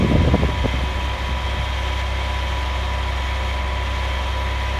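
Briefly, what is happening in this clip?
Concrete mixer truck's diesel engine running steadily, with a faint steady whine, while its drum turns and pours concrete down the chute.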